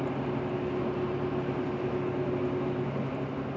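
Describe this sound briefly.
Inside the passenger cabin of a 2010 MCI D4500CL coach cruising at highway speed: its Cummins ISM diesel drones steadily under road and tyre noise.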